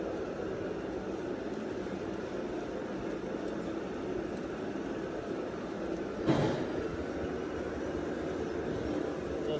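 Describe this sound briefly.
Charcoal fire in a clay roasting oven burning with a steady rush.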